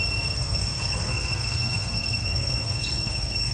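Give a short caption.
Steady, unbroken high-pitched drone of forest insects.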